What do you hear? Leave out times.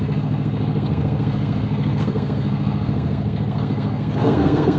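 Engine-driven concrete block press running with a steady hum.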